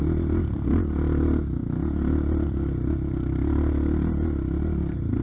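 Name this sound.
motorcycle engine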